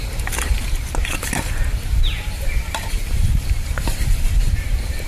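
Scattered light clicks and taps from bamboo sticks and plastic bottles being handled, irregular and unevenly spaced, over a steady low rumble.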